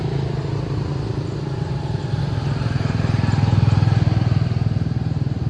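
Small engine running steadily with a low, rapidly pulsing hum that grows louder about three and a half seconds in.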